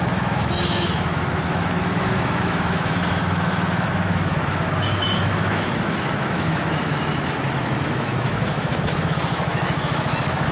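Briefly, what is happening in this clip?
Motorcycle engine running, heard up close from the rider's seat, under a steady road noise.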